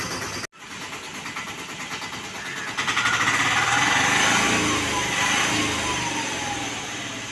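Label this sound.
vehicle engine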